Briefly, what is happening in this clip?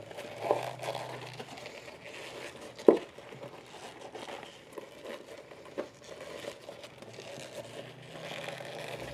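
Soft leather bag being worked and turned right side out by hand: continuous crinkling and rustling of the leather.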